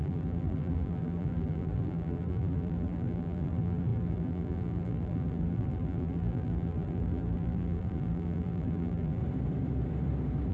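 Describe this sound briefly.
Aircraft engines running steadily, heard from inside the passenger cabin as the plane taxis: a low rumble with a constant whine through it.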